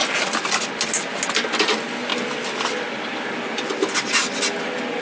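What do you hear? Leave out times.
Scattered light clicks, taps and knocks from hands and tools working on a portable table saw as it is positioned and fitted on a workbench, with a faint steady hum underneath.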